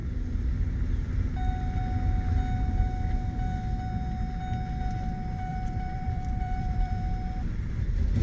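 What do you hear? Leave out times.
Ford F-150 pickup driving on a dirt road, heard from inside the cab: a steady low rumble of engine and tyres on the dirt.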